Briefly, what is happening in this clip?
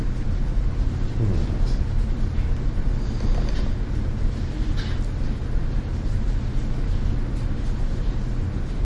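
A steady low mechanical rumble with a few faint clicks scattered through it.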